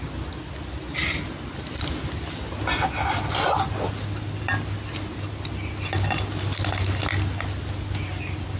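Handling of a metal-link wristwatch and its tin gift box: the bracelet links clink and rattle in short clusters, with light clicks and one sharp click about halfway through.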